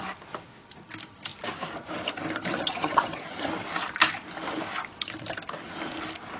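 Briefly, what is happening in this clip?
A hand working fire clay slip in a plastic bucket, breaking up lumps of clay in a thin, soupy mix: irregular wet sloshing with many small clicks and knocks.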